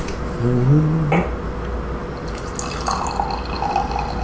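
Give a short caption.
Sour beer being poured from a can into a glass, a faint liquid pour and fizz.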